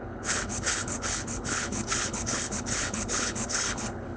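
Brisk, rhythmic hissing strokes while a freshly soldered flex cable is being cleaned: about a dozen in a row at three to four a second, starting about half a second in and stopping shortly before the end.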